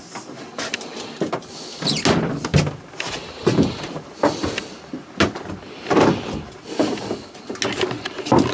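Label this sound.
footsteps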